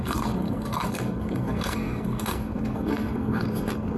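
Close-up mouth sounds of biting and chewing crunchy pickled baby corn: a handful of short, crisp crunches at irregular intervals.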